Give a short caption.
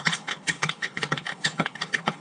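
Hand ratchet clicking as a nut on a car's front suspension is turned, in quick runs of strokes.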